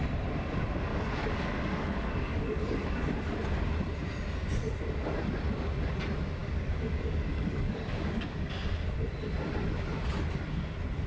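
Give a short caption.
Railway cars rolling past close by: a steady rumble and rattle of steel wheels on the rails.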